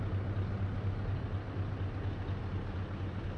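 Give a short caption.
Heavy truck diesel engines idling with a steady low drone.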